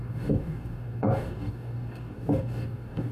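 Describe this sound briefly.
Chinese cleaver chopping boneless chicken breast on a plastic cutting board.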